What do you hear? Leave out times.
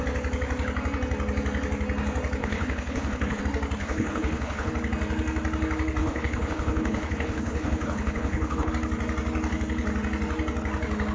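Small stationary diesel engine running steadily, belt-driving a tube-well water pump, with an even chugging pulse.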